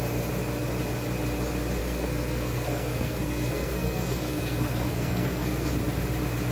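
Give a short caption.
Top-loading washing machine with a central agitator in its spin cycle.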